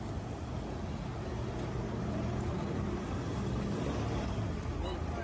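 City street traffic rumbling steadily, swelling louder through the middle as a vehicle passes.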